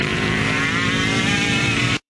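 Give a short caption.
Small youth quad's engine revving up and down as it rides away along a dirt trail.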